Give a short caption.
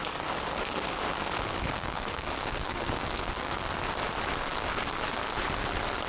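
Rain falling steadily, a continuous hiss dotted with the ticks of individual drops.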